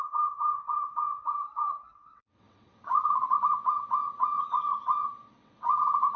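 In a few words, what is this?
dove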